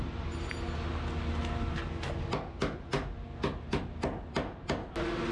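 A run of about ten hammer blows, roughly three a second, starting about two seconds in, over a steady low hum.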